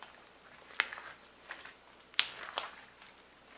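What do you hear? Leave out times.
Glossy turquoise slime being squeezed, stretched and folded by hand: irregular wet squelches and sharp sticky pops.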